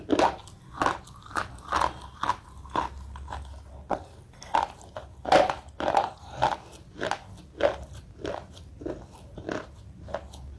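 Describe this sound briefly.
Thick slate pencils being bitten and chewed close to the microphone.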